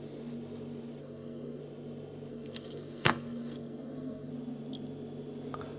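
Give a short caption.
A steady low hum under quiet handling of leather.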